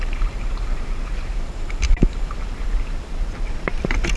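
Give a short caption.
Kayak paddling: paddle blades dipping and pulling through calm water with soft splashes, over a steady low rumble.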